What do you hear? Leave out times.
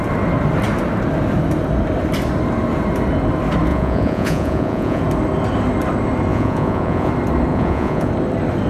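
Horizontal orbital stretch wrapper running, its ring turning around a long package as the conveyor feeds it through: a steady mechanical hum with a few scattered sharp clicks.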